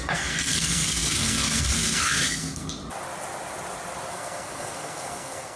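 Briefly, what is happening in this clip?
A shower head spraying water into a tiled tub.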